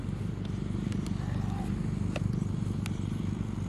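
A steady low engine drone, unbroken, with a few faint clicks over it.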